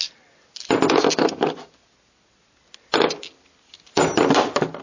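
Chrome steel sockets and an extension clinking against each other and the plastic socket-set case as they are picked out by hand, three spells of clinking: about a second in, at about three seconds, and around four seconds in.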